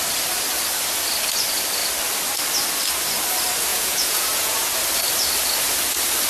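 Steady outdoor background of insects buzzing, with a few sharp clicks scattered through it and some faint short high chirps.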